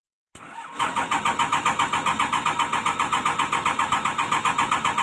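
Komatsu PC200-8 excavator's six-cylinder common-rail diesel being cranked by its starter, starting about a second in and going on as a loud, even pulsing several times a second without catching. The engine won't start on its own because the common rail can't build enough pressure while cranking.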